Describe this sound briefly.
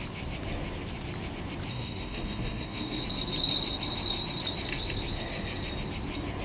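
A steady chorus of insects chirring, high-pitched with a fine, fast pulsing.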